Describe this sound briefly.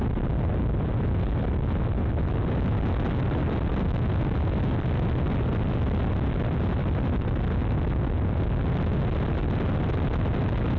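Propeller and motor of a Super Cub RC model plane in flight, heard on its onboard camera as a loud, steady whirring noise, mixed with wind rushing over the microphone.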